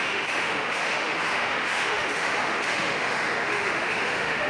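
Crowd applauding, a steady dense clapping that holds its level throughout.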